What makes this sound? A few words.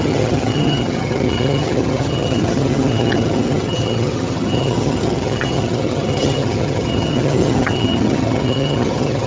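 reversing alarm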